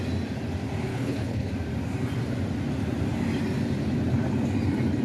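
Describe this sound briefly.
Double-stack intermodal freight train's container well cars rolling past close by: a steady, loud rumble of steel wheels on rail, with faint wheel squeal now and then.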